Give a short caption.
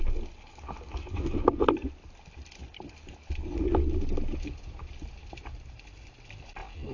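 Muffled underwater sound of a spearfishing dive, picked up by a camera in a waterproof housing.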